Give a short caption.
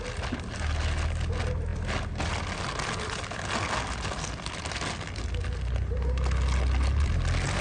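Plastic carrier bag rustling and crinkling as raw bones and meat are pulled out of it by hand.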